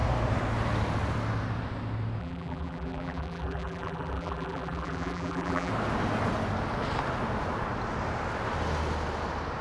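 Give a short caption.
Road traffic: vehicles passing one after another on a nearby road, each swelling and fading, over a steady low hum.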